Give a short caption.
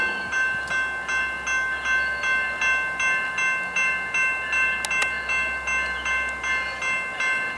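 Railway level-crossing warning bell ringing in a fast, even, repeating pattern, signalling an approaching train.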